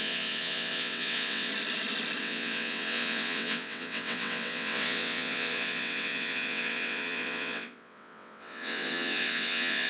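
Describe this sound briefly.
A power tool working wood.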